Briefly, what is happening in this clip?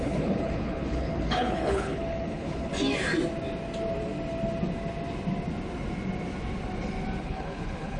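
CAF Boa metro train running through a tunnel, heard from inside the car: a steady rumble of wheels on the track with the electric traction motors' whine rising in pitch as the train gathers speed, holding steady.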